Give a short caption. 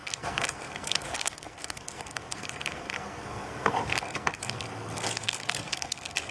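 Foil wrapper and thin plastic bag of a blind-box figure crinkling and crackling in the hands as it is unwrapped, in irregular bursts of small crackles.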